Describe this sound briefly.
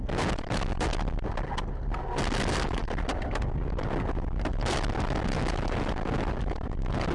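Car noise picked up by a dashcam microphone.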